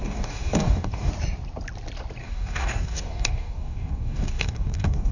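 Wind rumbling on the microphone and water moving against a fishing kayak's hull, with several short, light knocks and clicks scattered through.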